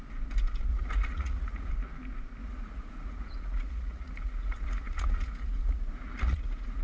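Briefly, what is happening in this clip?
Mountain bike descending a dirt trail at speed: tyres rumbling over dirt and leaf litter, with frequent knocks and rattles as the bike goes over roots and rocks, and heavy wind buffeting on the microphone.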